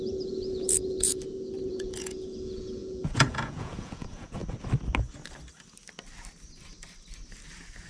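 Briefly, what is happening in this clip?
A baitcasting reel's star drag clicking in a few short, sharp clicks as it is backed off, because it was set too high.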